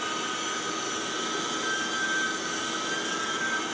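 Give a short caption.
Rotovac DHX carpet extraction cleaner running steadily, its vacuum motors giving a constant whine with two high tones that waver slightly, as the rotary cleaning head scrubs and extracts along the carpet.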